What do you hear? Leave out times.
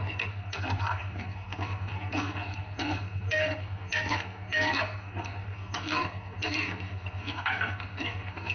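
Metal spoon stirring and scraping around a hammered metal pot, with irregular clinks against its sides, as ginger-garlic-green-chilli paste fries in ghee with a light sizzle. The paste is kept moving so it doesn't stick.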